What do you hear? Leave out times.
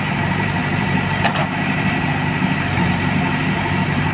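JCB backhoe loader's diesel engine running steadily while its backhoe digs out a muddy drain, with a steady high whine over the engine and a few sharp knocks at irregular intervals.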